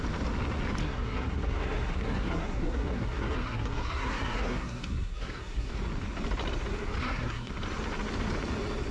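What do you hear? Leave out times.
Wind buffeting the microphone and the rattle of a mountain bike rolling over rough trail at speed: a loud, continuous rush with frequent small knocks.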